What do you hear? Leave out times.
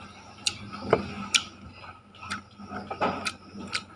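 Irregular light knocks and clicks, a dozen or so at uneven spacing, as a ceramic plate is handled and carried about on a wooden plank floor.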